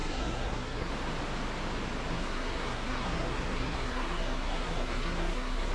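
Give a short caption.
Rocky mountain stream rushing over boulders: a steady, even rush of water.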